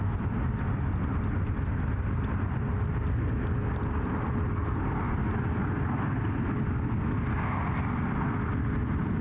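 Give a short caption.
Airbus A350's jet engines, a steady loud rumble from the airliner passing the runway.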